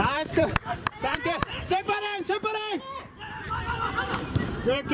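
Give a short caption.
Players' voices shouting short calls to one another across the field, several times, over a general hubbub, with a few sharp knocks in between.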